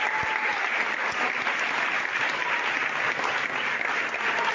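Large audience clapping steadily and densely.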